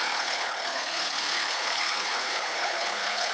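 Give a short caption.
Handheld electric jigsaw running continuously as it saws through a sheet, its motor pitch shifting slightly as the load changes.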